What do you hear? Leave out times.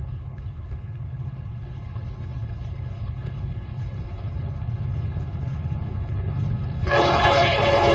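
Union Pacific SD70M diesel locomotive approaching and passing at the head of a freight train.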